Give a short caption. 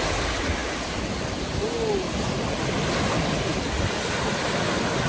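Small sea waves breaking and washing up the shore in a steady surf noise, with wind rumbling on the microphone.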